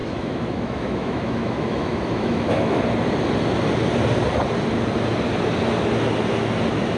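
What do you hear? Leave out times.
New York City Subway R160 train pulling into an underground station.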